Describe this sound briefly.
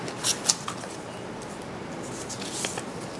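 Paper leaflets and the cardboard box insert being handled: crisp rustles and a few sharp paper flicks over a steady background hiss.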